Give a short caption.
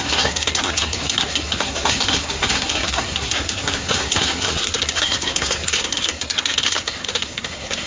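Vogel self-propelled squash harvester at work: its engine runs steadily with a deep drone, over a continuous rattling clatter from its chain conveyors and pickup reel.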